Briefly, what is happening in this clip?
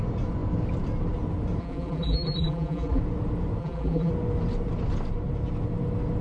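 Semi-truck cab at highway cruising speed: the diesel engine's steady drone mixed with tyre and road noise, with a constant hum.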